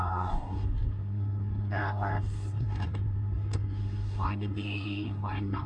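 Steady low drone of a car in motion, engine and road noise, heard from inside the cabin, with a woman's voice over it.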